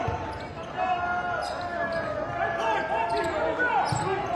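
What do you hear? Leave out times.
A basketball being dribbled on a hardwood court, making repeated sharp bounces, under the voices of an arena crowd.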